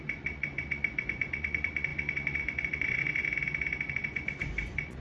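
An online spinning wheel's tick sound played through computer speakers: short, high-pitched clicks that speed up into a rapid run about three seconds in, then slow and space out again near the end as the wheel winds down.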